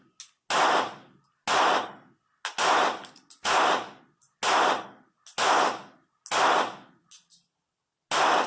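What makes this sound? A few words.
pistol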